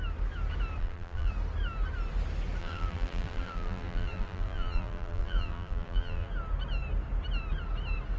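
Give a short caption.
Sea water washing against the harbor shore.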